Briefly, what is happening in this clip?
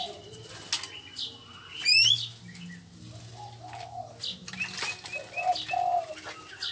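Birds in an aviary calling.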